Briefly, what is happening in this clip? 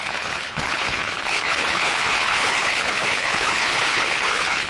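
Fireworks going off in a finale: a run of sharp bangs from bursting shells.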